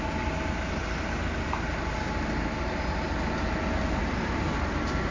Soundscapes > Urban
Bus slowly moving 20
Where: Hervanta Keskus What: Sound of a bus slowly moving Where: At a bus stop in the evening in a cold and calm weather Method: Iphone 15 pro max voice recorder Purpose: Binary classification of sounds in an audio clip
bus-stop, traffic